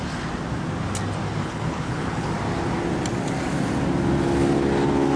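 Road traffic going by, with a large vehicle's engine drone growing steadily louder over the second half.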